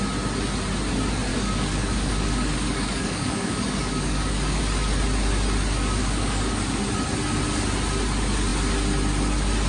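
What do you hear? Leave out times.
Pellet production line machinery running: a steady industrial hum of motors and fans over a low rumble, with a few constant tones.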